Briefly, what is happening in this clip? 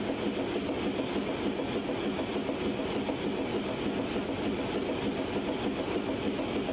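Adult pull-up diaper production machine running at full speed: a steady, dense mechanical rattle of rollers, belts and drums.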